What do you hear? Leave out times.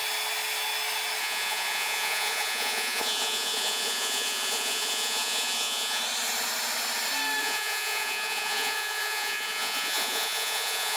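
Bosch Colt trim router on a CNC machine cutting bamboo board with a 2-flute bit: a steady high motor whine over the cutting noise.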